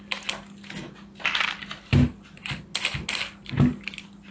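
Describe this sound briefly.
Irregular light clicks and taps of small metal parts and a hand drill being picked up and set down on a workbench mat.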